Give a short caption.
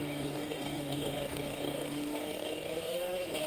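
Onboard sound of a racing kart's two-stroke engine at speed, its pitch dropping as the kart slows into corners and climbing again as it accelerates out, several times over.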